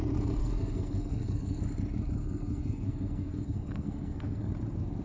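Motorcycle engine running steadily with a low, even rumble and no revving. Two faint clicks come about four seconds in.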